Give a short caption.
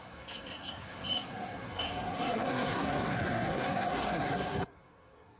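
Electric locomotive approaching at speed and running through the station: a steady whine and a rising rush of the passing train that grow loud, with a series of short high-pitched chirps as it nears.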